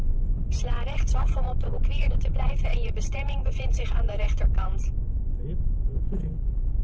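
Car driving slowly, heard from a dashcam inside the car as a loud, steady low rumble. A person's voice talks over it from about half a second in for some four seconds, and a few light clicks come near the end.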